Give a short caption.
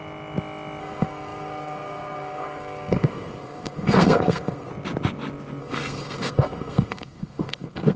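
A faint steady hum with a few small clicks.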